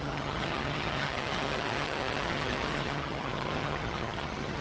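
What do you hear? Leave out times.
Small waves breaking and washing up over a sandy, rocky shore.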